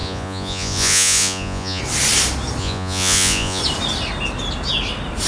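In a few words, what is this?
breathing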